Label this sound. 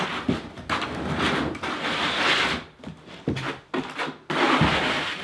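trowel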